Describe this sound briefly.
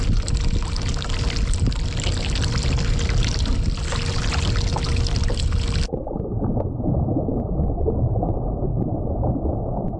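Loud, continuous water sloshing against a kayak hull, mixed with wind on the microphone.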